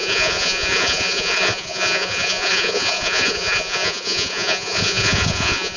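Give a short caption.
Cocoa beans being dry-roasted, rattling and scraping in a black metal pot as they are stirred with a wooden stick.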